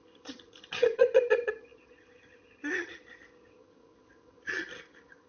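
A person giggling: a quick run of about six pitched 'ha' pulses about a second in, then two shorter voice sounds later on.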